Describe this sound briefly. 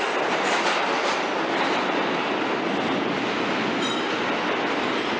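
New York City subway train running through an underground station: steady loud wheel and track noise.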